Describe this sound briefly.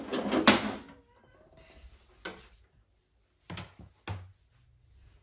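Plastic side panel of a Hisense portable air conditioner being pried and pulled off its housing.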